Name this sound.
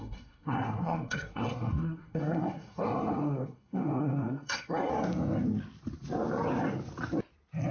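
animal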